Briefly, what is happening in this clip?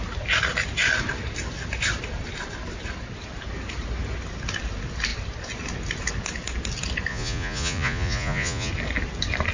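A Pomeranian chewing and biting a soft dog-treat green onion pancake, close-miked.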